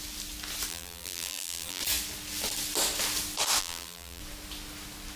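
Bubble wrap around a parcel crinkling as hands handle the box, in a handful of short, sharp crackles over a few seconds, with a longer rustle near the middle.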